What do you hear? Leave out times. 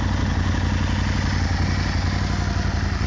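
Aprilia Tuono Factory's 60-degree V-twin motorcycle engine idling steadily.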